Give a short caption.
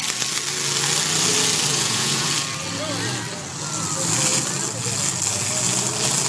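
Demolition derby cars' engines revving and bellowing as they spin and ram one another on a dirt track, with occasional crash impacts and the voices of the crowd mixed in.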